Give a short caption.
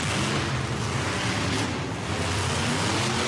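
Several monster truck engines revving hard, loud, their pitch climbing and dropping again and again as the trucks accelerate and back off.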